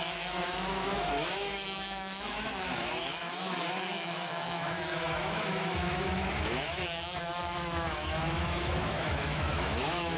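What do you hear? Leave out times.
Several underbone racing motorcycles at full throttle, overlapping. Their engine pitch climbs and falls again and again as they pass and shift gears.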